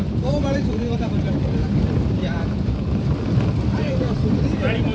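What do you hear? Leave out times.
Steady low road and engine noise of a car driving, heard from inside the cabin.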